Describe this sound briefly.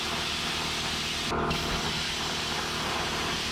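Plasma cutter cutting through steel plate: a steady, loud hiss of the cutting arc and air.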